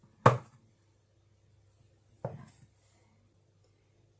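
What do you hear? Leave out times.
A large chef's knife cutting through rolled-out dough and knocking on the hard surface underneath.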